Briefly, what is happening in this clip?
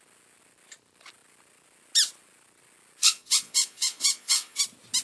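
Husky puppy whining in high, squeaky squeals, each falling in pitch.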